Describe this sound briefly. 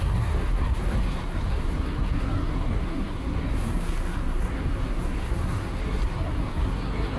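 Road traffic in a city street.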